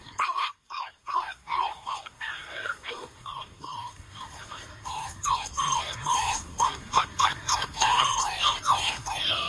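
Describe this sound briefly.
Seven-week-old German Shorthaired Pointer puppies whining and whimpering: many short, high cries that slide down in pitch.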